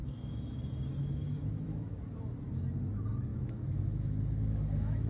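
Audi R8 Spyder's engine running with a steady deep note as the car moves slowly, getting louder from about halfway through.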